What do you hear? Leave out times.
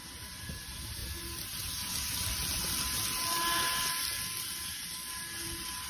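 KATO N-gauge model of an eight-car 225 series 100 subseries electric train running past on its track, with a thin whine and a hiss from its motor and wheels.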